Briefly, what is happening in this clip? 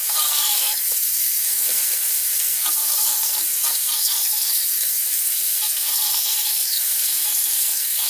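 A series of metallic knocks and clanks.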